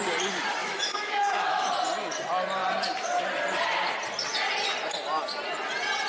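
A basketball bouncing on a hardwood gym floor during play, under continuous crowd chatter, all echoing in a large gymnasium.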